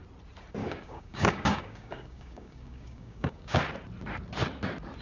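Irregular wooden knocks and thumps, about ten in all, as plywood bed parts and a cordless drill are handled and set down on a plywood panel; the sharpest come at the start, around one and a half seconds in, and near the end.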